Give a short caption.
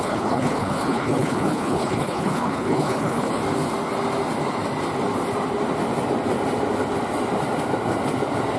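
Two trains passing at once, a KRL commuter electric train and the Argo Bromo Anggrek express's coaches, their wheels clattering over the rail joints in a loud, steady rush.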